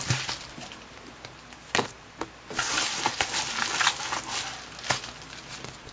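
Paper envelope and stickers rustling and crinkling as they are pulled out and handled, in bursts, the longest lasting over a second about two and a half seconds in, with a few sharp clicks between.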